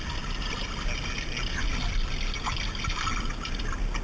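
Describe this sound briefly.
Water splashing and trickling in a bass boat's livewell as a fish is put into it.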